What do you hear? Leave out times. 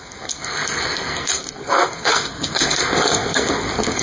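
Plastic parts of an Excellent Toys Ptolemy super-deformed Optimus Prime figure clicking and rubbing as an arm joint is slotted, turned to lock and pulled out, with a scattering of small sharp clicks.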